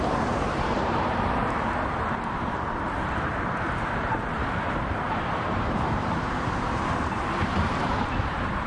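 Steady, even roar of road traffic, with no distinct passing vehicle or other event standing out.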